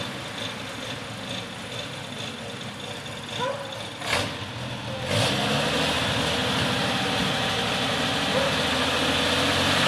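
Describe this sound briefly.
Star 266 fire engine's six-cylinder diesel running at low revs with the truck nearly stationary.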